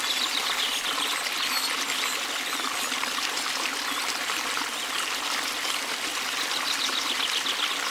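Steady rush of running water, like a trickling stream or a running tap, even and unbroken.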